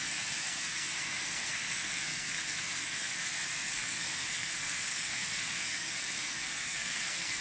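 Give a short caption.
Bigăr waterfall's many thin streams of water falling off a moss-covered rock into the pool below, a steady splashing hiss.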